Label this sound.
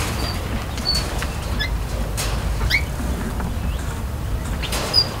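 animal calls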